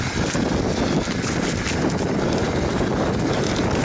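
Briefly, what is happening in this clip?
YT Capra enduro mountain bike riding a dirt trail: steady tyre and trail noise with a scatter of small clicks and rattles from the bike over bumps, and wind buffeting the camera microphone.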